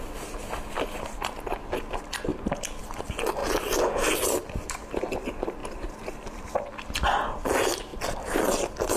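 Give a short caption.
Close-up mukbang eating sounds.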